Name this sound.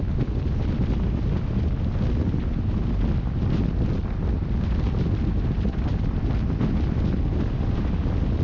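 wind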